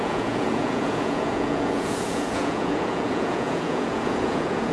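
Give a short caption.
New York City subway train running steadily: a continuous rumble and rattle of wheels on the rails and traction motors, with no pause or change in level.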